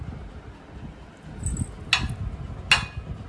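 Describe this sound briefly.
Four short sharp metal clinks.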